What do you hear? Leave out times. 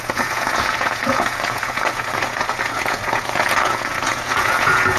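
Slices of Spam frying in a cast-iron skillet, sizzling with a steady crackle and many sharp pops of spattering fat. A slotted metal spatula scrapes and taps against the pan as the slices are pushed around.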